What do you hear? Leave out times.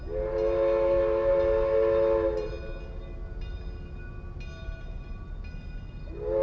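Southern Railway 401 steam locomotive's whistle blowing the grade-crossing signal, long, long, short, long.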